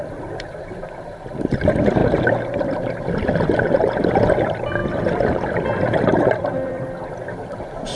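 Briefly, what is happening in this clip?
Scuba regulator exhalation underwater.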